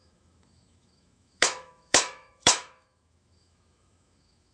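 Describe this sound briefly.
Mallet striking a wooden block held against a pilot shaft bushing, driving the bushing into the crankshaft of a 390 cubic-inch engine.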